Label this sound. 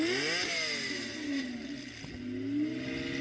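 car engine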